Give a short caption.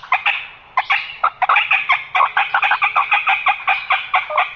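Turkey calling: loud, near-continuous runs of rapid, evenly spaced notes, broken by a few short pauses.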